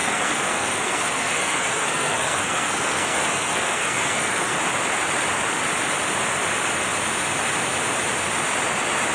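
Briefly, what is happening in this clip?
MAN B&W auxiliary diesel generator engine running steadily under load, at about 75%, heard at close range as a loud, even rushing noise.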